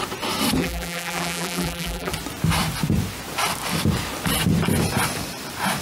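Paintbrush brushing acrylic paint onto canvas: faint, soft strokes at an uneven pace, a handful of them over a few seconds.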